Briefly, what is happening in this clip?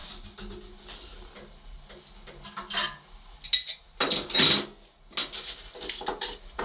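Metal hand tools clinking and knocking as an adjustable spanner is worked on pipe fittings and tools are picked from among others. A series of clicks and clanks.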